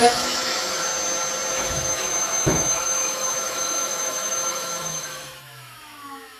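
Wet/dry shop vacuum running steadily, with a single knock about two and a half seconds in; the vacuum sound cuts off suddenly near the end.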